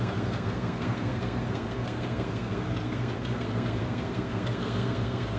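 A steady low machine hum, like a motor or fan running, with faint light ticks over it.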